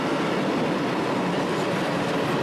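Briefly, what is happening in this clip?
Long freight train of Eas-type open coal wagons rolling past close by: a steady, loud rumble and clatter of steel wheels on the rails, with faint wheel squeal at times.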